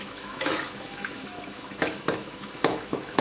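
Beef and masala frying in a karahi with a steady sizzle, while a stirring utensil knocks and scrapes against the pan in sharp, irregular clicks, more of them in the second half.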